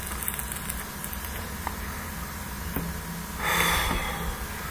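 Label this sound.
room tone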